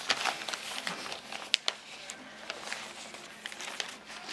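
Newspaper crinkling and rustling in short, irregular crackles as a baby's hands grab and handle the sheet.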